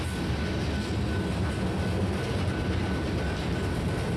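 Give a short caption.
Covered hoppers and tank cars of a freight train rolling past at close range: a steady rumble of steel wheels on the rails.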